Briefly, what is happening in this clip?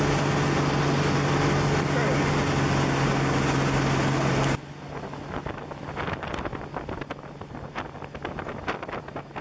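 Motorboat engine running steadily at towing speed with a low hum, over wind and water-spray noise.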